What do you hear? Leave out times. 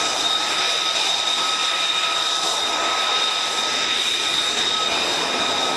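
Jet aircraft engines running steadily on a carrier flight deck: a constant rushing noise with two steady high-pitched whines.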